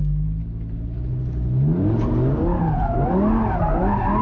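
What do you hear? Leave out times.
Audi R8's 5.2-litre V10 through a valved exhaust, revving hard and unevenly with tyre squeal as the car is driven in donuts.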